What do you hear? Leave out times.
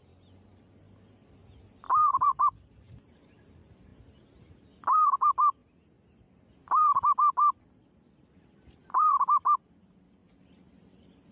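Zebra dove (perkutut) cooing.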